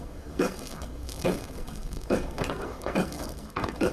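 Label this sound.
embroidery machine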